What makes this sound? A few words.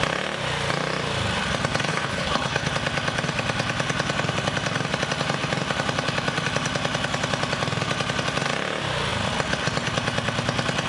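minibike engine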